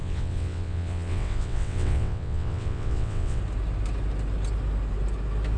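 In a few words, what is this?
truck engine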